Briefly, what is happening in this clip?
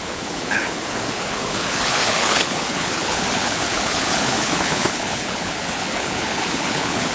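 Waterfall rushing down a rocky cascade.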